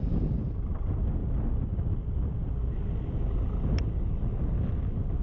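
Wind buffeting the microphone over open sea: a steady, loud low rumble with the wash of the water beneath it. A single sharp click sounds about three and a half seconds in.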